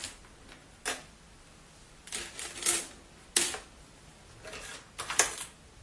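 Small items being handled at a nail-polish swatching table: about eight light, sharp clicks and taps at uneven spacing, as of polish bottles and caps being picked up and set down.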